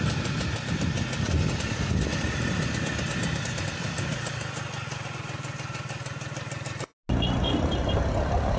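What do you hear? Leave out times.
Motorcycle engine running steadily with a fast, even beat.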